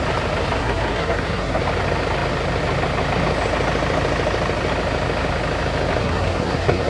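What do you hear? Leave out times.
A heavy vehicle's engine idling with a steady low hum.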